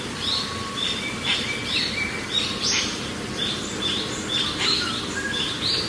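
Birds chirping, a dense run of short high chirps over a steady background hiss. Near the end the sound cuts out for a moment, and afterwards only the hiss remains.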